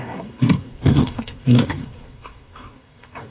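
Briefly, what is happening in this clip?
A wooden door creaking and being knocked shut, with footsteps on boards.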